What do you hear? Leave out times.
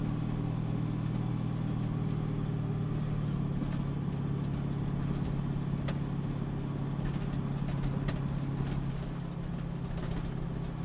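Septic truck engine running steadily as the truck drives along a snow-covered road.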